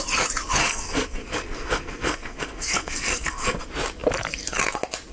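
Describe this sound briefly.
Close-miked crunching of hard frozen ice discs being bitten and chewed: many sharp cracks and crunches in quick succession.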